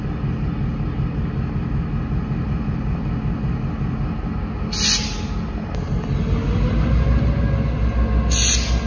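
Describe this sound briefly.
Diesel locomotive idling, a steady low rumble.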